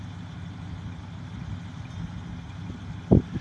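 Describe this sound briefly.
Pickup truck engine running with a steady low rumble.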